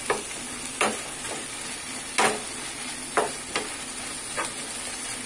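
A metal spoon stirring and scraping a cooked onion and tomato mixture in a nonstick frying pan over a steady sizzle, with about six sharp scrapes and knocks against the pan.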